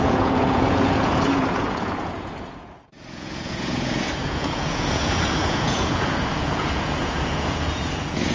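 Road traffic noise: a steady rushing of passing vehicles with no single one standing out. It drops away briefly about two and a half seconds in and returns at much the same level.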